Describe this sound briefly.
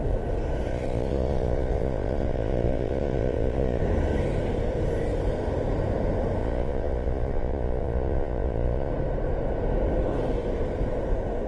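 A car driving on city roads: steady rumble of tyres and engine, with several brief whooshes.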